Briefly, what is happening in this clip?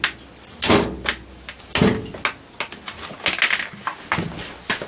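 Hoses at the back of a washing machine being handled: irregular sharp clicks and taps, thickest in the first two-thirds and thinning out later.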